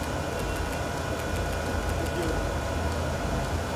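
Steady low hum and murmur of a crowded red-carpet venue, with scattered faint clicks of press photographers' camera shutters.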